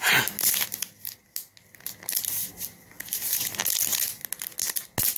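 Packaging of a Peppa Pig sticker-and-tattoo pack crinkling and tearing in the hands, in short rustles with a few sharp clicks. The loudest click comes near the end.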